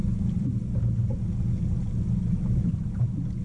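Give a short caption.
Small fishing boat's engine idling: a steady low rumble.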